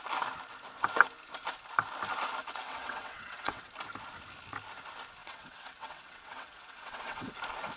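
Kona Satori 29er mountain bike rolling down a dirt singletrack: tyres running over dirt and stones, with irregular clicks and rattles from the bike.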